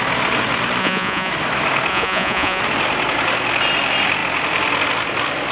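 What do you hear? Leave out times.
Farm tractors' diesel engines running as they drive past at low speed, a steady mechanical din.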